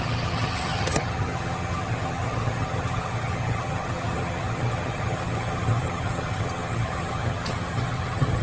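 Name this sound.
hum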